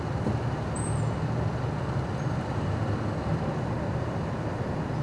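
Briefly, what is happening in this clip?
Steady low rumble of cars idling on a street.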